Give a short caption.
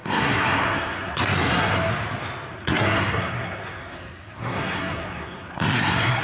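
A basketball bounced on a gym floor, each bounce ringing out in the big empty hall.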